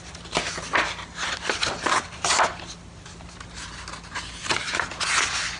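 Paper rustling and light clicks as a picture book's page is turned and the book is handled, in two short clusters.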